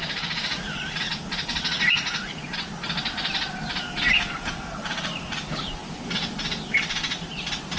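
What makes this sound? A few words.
bird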